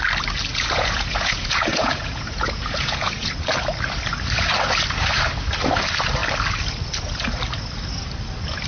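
Bare feet sloshing and splashing irregularly through shallow muddy water; near the end, hands stir the mud and water.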